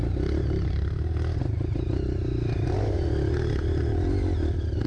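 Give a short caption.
Off-road trail motorcycle's engine running under changing throttle, its pitch rising and falling, with rattling and knocks from riding over rough ground.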